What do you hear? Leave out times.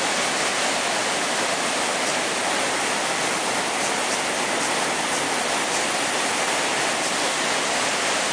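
Chaudière River falls, a wide waterfall in heavy, muddy flow, giving a loud, steady rush of falling water that holds even throughout.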